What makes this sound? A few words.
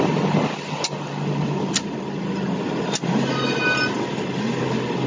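engine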